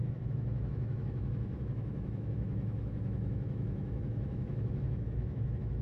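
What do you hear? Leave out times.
Truck under way on a road: steady engine and road noise, a constant low drone with no change in speed.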